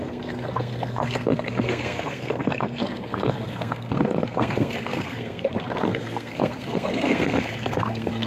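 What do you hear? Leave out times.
Paddle strokes splashing and water lapping against the hull of an Aqua Marina inflatable kayak as it moves along, in a repeated uneven rhythm of small splashes, with a faint steady low hum underneath.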